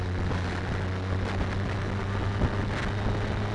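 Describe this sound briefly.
BMW K1200R Sport's inline-four engine running at steady road speed, with wind rushing over the microphone.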